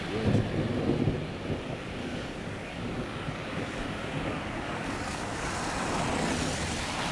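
Steady rushing noise of thunderstorm rain and wind against the car, heard from inside it.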